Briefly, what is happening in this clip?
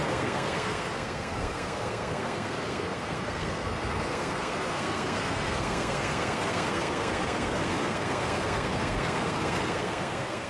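Ocean surf breaking and washing up onto a sandy beach.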